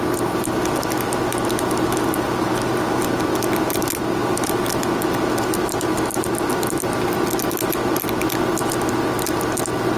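Thin nail-art transfer foil crinkling and ticking as it is rubbed down onto a toenail with a rubber-tipped tool, in irregular light clicks that grow busier in the second half.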